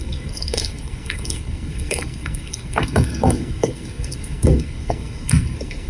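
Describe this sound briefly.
A toddler chewing noodles with his mouth open: soft, irregular wet smacks and clicks, a few of them louder, over a quiet room.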